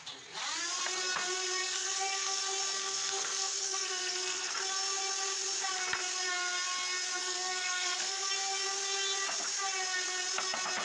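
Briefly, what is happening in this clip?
Electric hand drill running with a steady whine.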